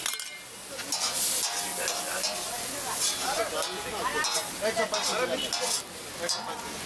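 Liver and chopped tomato sizzling on a large flat iron griddle while a metal spatula scrapes and clatters across it in repeated quick strokes.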